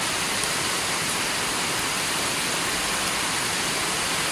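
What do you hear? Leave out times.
A shallow river flowing over boulders and stones: a steady, unbroken rush of water.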